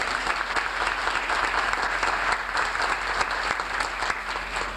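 Audience applauding, a dense patter of many hands clapping that starts to taper off near the end.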